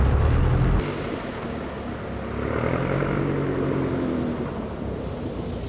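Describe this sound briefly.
Cessna 172M Superhawk's 180-horsepower engine and propeller in low flight. First a loud steady rumble heard up close, with wind buffeting the wing-mounted camera.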